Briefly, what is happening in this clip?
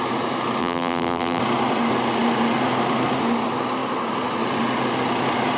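Electric heat gun running steadily: a constant rush of blown air over a low, even motor hum.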